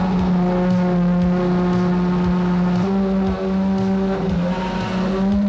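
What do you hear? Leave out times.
Lamborghini Aventador's V12 engine starting up.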